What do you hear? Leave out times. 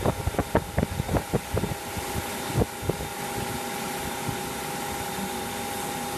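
Spray booth fan running with a steady hum, under the hiss of a compressed-air spray gun spraying paint.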